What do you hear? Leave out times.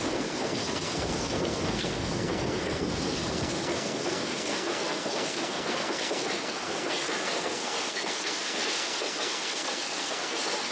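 Heritage steam train running, with steady wheel-on-rail noise and carriage rattle.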